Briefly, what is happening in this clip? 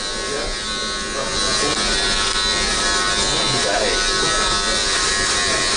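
Electric hair clippers buzzing steadily.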